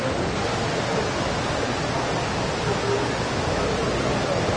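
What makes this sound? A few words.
ambient noise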